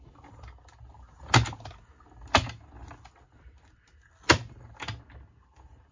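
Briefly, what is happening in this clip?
Hand-cranked die-cutting machine feeding a stack of acrylic cutting plates with metal dies through its rollers, giving a run of sharp plastic clicks and clacks.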